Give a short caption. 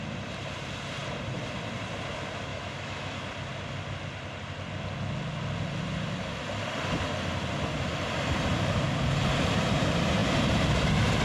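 Range Rover wading through lake water.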